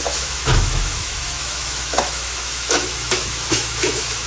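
Ground pork and carrot filling sizzling in a wok on a gas stove, with a dull thump about a second in and several sharp clicks and knocks after it.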